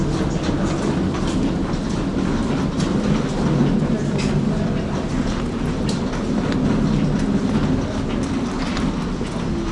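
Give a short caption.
Subway train rumbling and clattering on a nearby track, heard through a tiled underground passage, with scattered footsteps clicking over the steady rumble.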